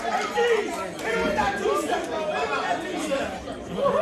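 Wrestling crowd at ringside chattering and calling out, many indistinct voices overlapping.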